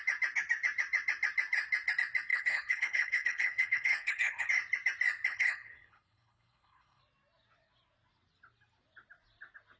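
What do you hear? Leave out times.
Female chukar partridge calling in a thin voice: long runs of quick, evenly repeated notes, in three bouts with short pauses between them.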